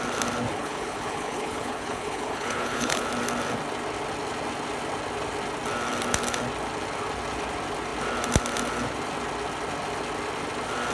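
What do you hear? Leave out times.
Arc of a Miller Thunderbolt 250 AC stick welder crackling steadily as an electrode runs a bead on thin plate, with a few sharp pops.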